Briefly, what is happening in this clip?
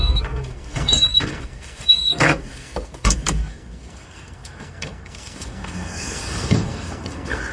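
LS XU6150 tractor's diesel engine running steadily, heard from inside the cab.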